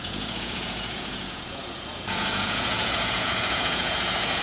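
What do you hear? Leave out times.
A motor vehicle's engine running steadily, with a low hum under a broad hiss.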